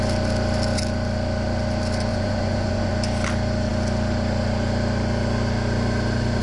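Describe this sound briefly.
Shop machinery running: a loud, steady machine hum with several fixed tones.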